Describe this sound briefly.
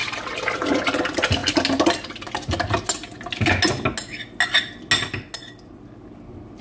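Soaked oats and water being poured into a glass blender jar.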